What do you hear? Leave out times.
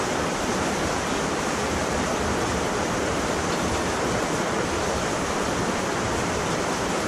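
Steady rush of river water running over shallow rapids, close to the microphone.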